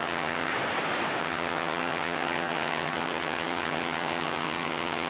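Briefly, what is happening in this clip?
River rapids rushing over a shallow rocky bed: a steady, loud rush of water.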